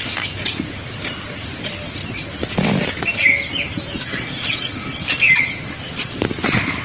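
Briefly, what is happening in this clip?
Chickens clucking.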